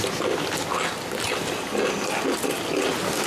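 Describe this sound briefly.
Close-up chewing of a crisp romaine salad: irregular wet crunches and mouth sounds as the lettuce is bitten and chewed.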